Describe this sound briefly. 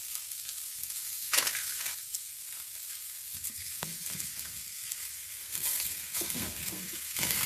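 Meat sizzling on a charcoal grill, a steady crackling hiss.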